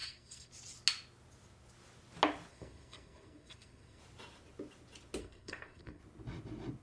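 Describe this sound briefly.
Wood rubbing and scraping against wood as trimmer-table jig parts are handled.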